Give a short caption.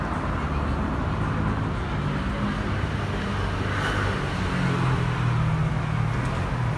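Street traffic, with the low steady hum of a vehicle engine running nearby.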